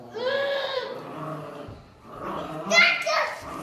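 A toddler's wordless vocalising: two long, high cries, the first rising and falling, the second louder.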